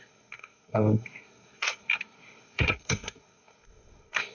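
Computer keyboard typing in short bursts of keystrokes, with a brief low vocal sound about half a second in.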